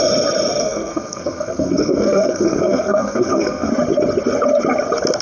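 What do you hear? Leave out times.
Scuba diver breathing through a regulator underwater.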